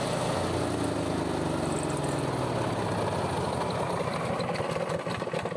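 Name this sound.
lawn mower engine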